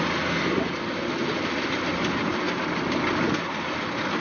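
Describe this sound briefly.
Kubota DC105X rice combine harvester running steadily as it cuts and threshes rice: the diesel engine together with the header and threshing machinery. The sound changes character a few times.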